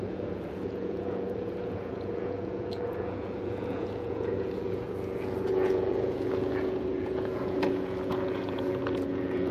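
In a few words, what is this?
boat engine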